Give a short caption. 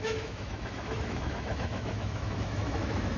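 Freight train rolling past, a steady heavy rumble with the wheels clicking now and then over rail joints.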